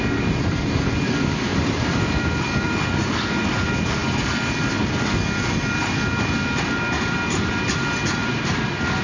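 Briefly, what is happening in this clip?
Freight train of covered hopper cars rolling past at speed, its wheels clattering steadily over the rails, with several steady high ringing tones over the rumble.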